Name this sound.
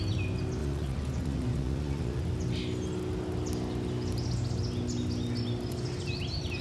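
bird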